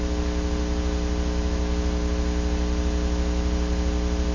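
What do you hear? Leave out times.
Steady electrical mains hum with a constant hiss, unchanging throughout; no rhythmic machine clatter can be heard.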